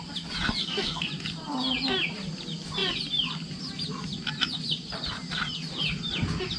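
Chickens clucking in the background, with many short, high, falling peeps spread throughout.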